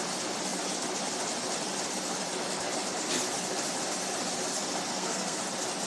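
Wire nail making machines running: a steady, dense mechanical clatter, with one sharp click about three and a half seconds in.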